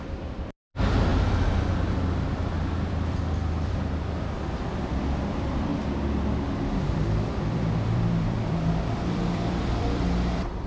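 Road traffic under a railway overpass: cars' engines and tyres making a loud, steady low rumble. It cuts in after a moment of silence about half a second in and drops off abruptly near the end.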